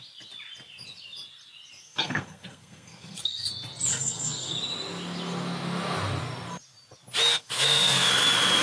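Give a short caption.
Cordless drill boring concealed-hinge cup holes through a drilling jig into particle board.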